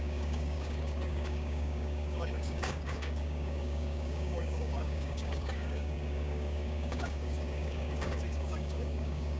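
Heavy-equipment engine running at a steady speed, heard from inside the machine's cab, with a few faint clicks and rattles.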